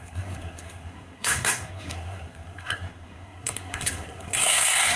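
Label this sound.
velcro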